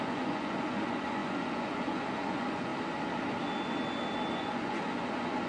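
Electric space heater running with a steady fan whir and a faint hum, the heater switched on at full heat.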